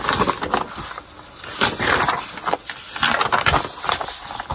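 Sheets of paper being handled: intermittent rustling with a few short taps.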